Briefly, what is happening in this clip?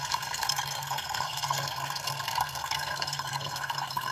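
Liquid pouring steadily from a tipped glass beaker through a glass funnel into a large glass Erlenmeyer flask, the stream splashing continuously as it fills. This is the spent solution being decanted off the settled precipitated gold powder.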